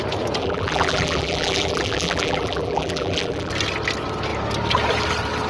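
Shallow muddy water sloshing and splashing with many small splashes as people wade and grope through it with their hands.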